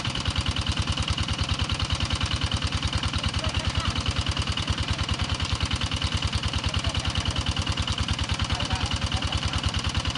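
Small engine driving a water pump, running steadily with a rapid, even chugging and a steady high whine above it, as it pumps the pond out through a large pipe.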